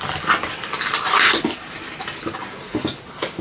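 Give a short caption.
A small cardboard box opened by hand.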